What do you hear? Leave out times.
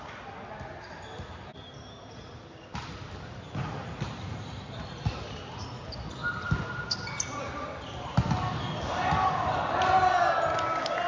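Indoor volleyball play in a large, echoing gym.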